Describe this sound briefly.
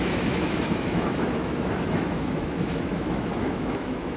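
Korail electric commuter train rolling slowly into a station platform, with a steady low rumble of wheels on rails.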